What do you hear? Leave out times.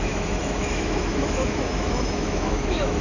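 ICE high-speed train pulling into a station platform.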